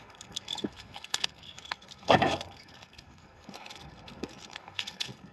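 Clicking and rattling as a freshly landed fish and its hooked lure are handled in a small boat, with one heavier thump about two seconds in.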